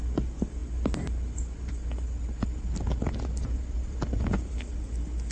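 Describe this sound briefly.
Prairie dog digging and burrowing into a fleece blanket: irregular soft scratches and rustles of fabric over a steady low rumble.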